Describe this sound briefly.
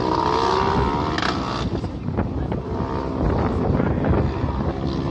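Small open-wheel race car's engine revving up and down as it drives through an autocross course of cones, its pitch rising and falling repeatedly.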